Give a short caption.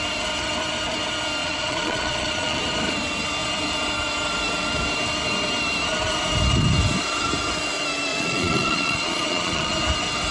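Battery-powered ride-on toy race car's electric motor and gearbox whining steadily as it drives.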